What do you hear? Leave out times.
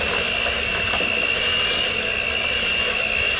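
Electric hand mixer running, its beaters working through a thick mix of butter, cream cheese and sugar.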